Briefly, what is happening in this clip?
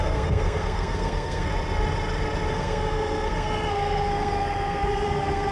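Electric winch motor whining steadily as it drags the ice shack up onto the trailer, the whine sagging slightly in pitch under load.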